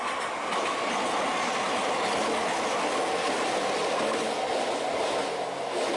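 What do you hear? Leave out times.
Wakayama Electric Railway's Tama Densha electric train passing close by as it crosses a low girder bridge. A steady rolling rush of wheels on rail.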